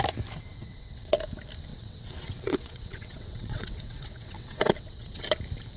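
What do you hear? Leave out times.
A dog chewing and crunching raw chicken: irregular wet bites and crunches come one after another, with a few dull low thumps among them.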